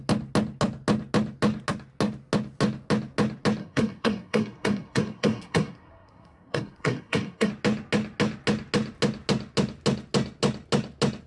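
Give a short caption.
Hammering on the treehouse's wooden board wall.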